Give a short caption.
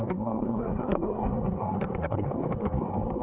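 Riding noise from a bicycle-mounted camera on a cleared winter path: wind rushing over the microphone and tyres on the asphalt.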